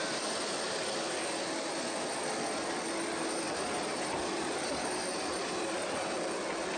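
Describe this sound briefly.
Parked jet airliner running up close, a loud, steady jet rush and whine.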